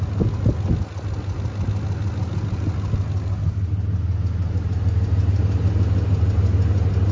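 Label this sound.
car engine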